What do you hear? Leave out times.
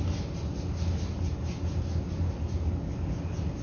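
Steady low hum.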